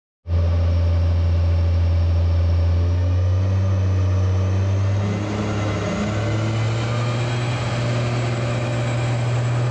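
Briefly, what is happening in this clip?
Nissan Cefiro A31's engine pulling under load on a chassis dynamometer.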